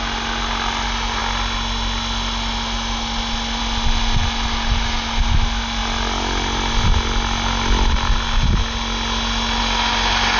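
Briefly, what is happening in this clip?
Mikado Logo 700 radio-controlled helicopter in flight: a steady high whine from its motor and rotor that swells and bends in pitch as it makes passes.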